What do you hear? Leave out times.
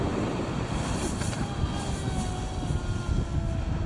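Surf washing on a shingle beach, with wind rumbling on the microphone.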